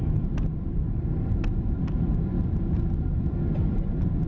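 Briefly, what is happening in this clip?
Jet airliner cabin noise during landing.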